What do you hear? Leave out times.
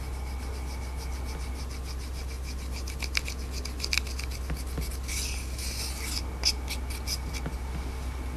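White plastic spatula scraping and crumbling a pressed powder eyeshadow in its plastic compact.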